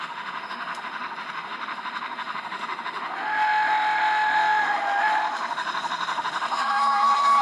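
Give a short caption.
Sound-equipped HO-scale 2-8-2 Mikado model steam locomotive.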